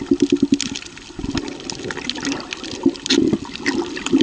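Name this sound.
water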